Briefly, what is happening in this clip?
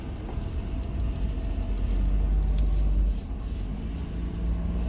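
Honda Vamos kei van's small three-cylinder engine and road noise heard from inside the cabin while driving, a steady low rumble.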